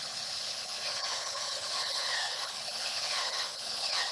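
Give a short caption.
Power drill with a step bit boring a bulkhead-fitting hole of about 3/4 inch through a van's rear light housing: a short burst.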